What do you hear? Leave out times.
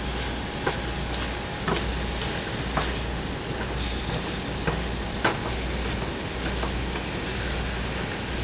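Ground venison sizzling in a skillet as a silicone spatula stirs it, with scattered scrapes and taps of the spatula against the pan.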